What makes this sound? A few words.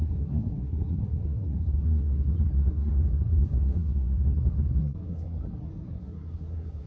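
car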